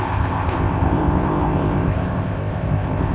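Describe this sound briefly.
Motorcycle engine running steadily as it rolls slowly along.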